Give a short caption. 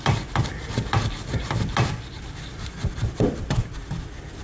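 Horsehair brush scrubbing the circuit board and heatsink fins of an Icom IC-2KL amplifier wet with isopropyl alcohol, to work the grime off.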